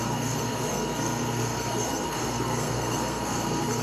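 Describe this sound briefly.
Milling machine spindle turning a Wohlhaupter UPA3 boring and facing head as it feeds down through a faceplate bore, taking a light boring cut of about 9 thousandths per side. It is a steady, even machine sound with a thin constant tone and a softly pulsing hum.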